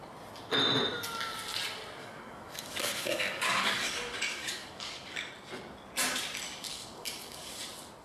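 A sharp clattering knock about half a second in, with a brief ringing after it, then irregular crunching and scraping steps over rubble and broken glass on a concrete floor.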